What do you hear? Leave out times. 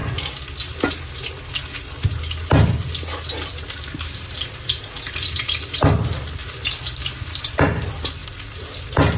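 Meat cleaver chopping skinned frogs on a wooden chopping board: about a dozen sharp chops at irregular intervals, over a steady hiss.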